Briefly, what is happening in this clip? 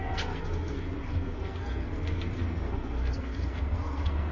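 Six-week-old kittens mewing.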